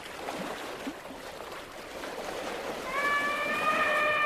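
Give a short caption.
Elephant trumpeting.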